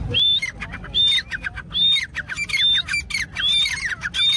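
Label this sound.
partridge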